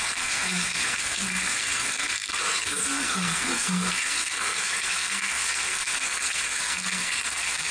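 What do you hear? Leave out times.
A steady rushing hiss, like water running from a tap.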